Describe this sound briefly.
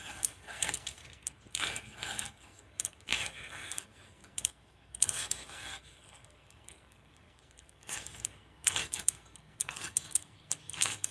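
Green bell pepper being chopped into small pieces against a bonti's curved blade: a run of short, crisp cutting snaps, coming in quick clusters with short pauses between.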